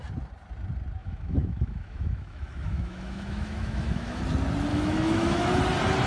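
SUV engine accelerating: its note rises steadily over the last few seconds as the vehicle drives in close, over a low rumble.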